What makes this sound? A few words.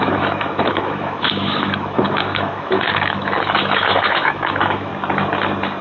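plastic sachet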